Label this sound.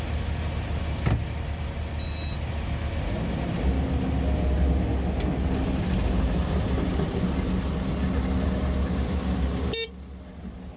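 track loader engine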